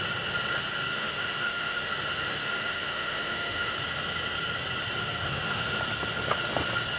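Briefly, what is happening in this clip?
Steady hiss with a few faint, steady high tones running through it and a couple of faint ticks.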